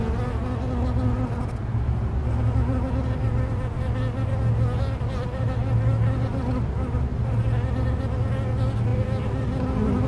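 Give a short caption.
Carniolan honey bees buzzing at the hive entrance, a hum of wingbeats that wavers slightly in pitch as bees fly close past.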